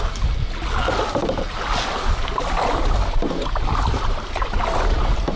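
Canoe being paddled on a river: paddle strokes splashing the water and knocking now and then, over a low wind rumble on the microphone.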